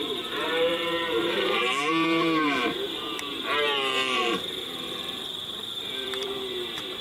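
Red deer stag roaring in the rut: several long, deep bellows, each rising and then falling in pitch, the loudest two near the middle. The sound cuts off near the end.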